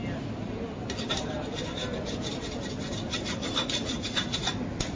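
Metal ladle scraping around the inside of an aluminium cooking pot in a run of quick strokes, several a second, from about a second in until shortly before the end, with a faint metallic ring.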